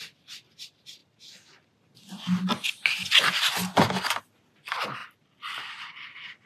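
A sheet of watercolour paper being slid and turned on a desk, with a louder scraping rustle about two and a half to three and a half seconds in, and short scratchy strokes of a pen drawing on the paper.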